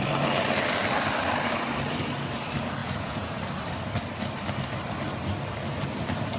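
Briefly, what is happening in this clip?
OO-gauge model freight trains running on a layout.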